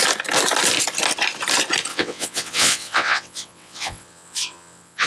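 Packet of dried bay leaves crinkling and rustling as the leaves are taken out. The rustling is dense for about three seconds, then thins to a few scattered clicks.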